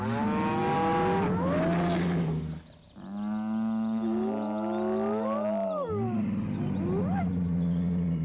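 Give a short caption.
Cattle mooing.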